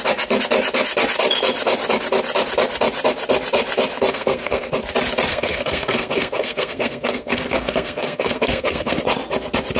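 A coin scraping the gold scratch-off coating from a paper sheet in quick, even back-and-forth strokes.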